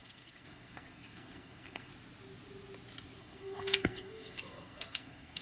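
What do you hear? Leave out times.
Brushed DC motor and gearbox of a DeWalt 8V gyroscopic screwdriver running with the housing off, in a series of short spins whose pitch rises and falls as the servo-style motion control speeds it up and slows it down.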